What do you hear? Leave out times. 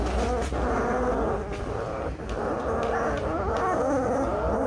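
Litter of Turkmen alabai (Central Asian shepherd) puppies about 19 days old whimpering and whining, many soft overlapping cries with short breaks between them.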